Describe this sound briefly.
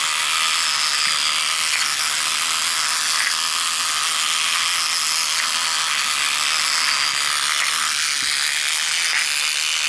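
Magnetic fishing game toy running: its small motor and plastic gears turn the fish pond with a steady rattling whir.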